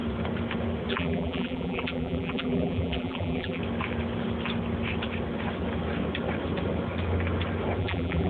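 Newborn pitbull puppies suckling at their mother: faint, irregular small clicks and smacks, about two a second, over a steady low hum.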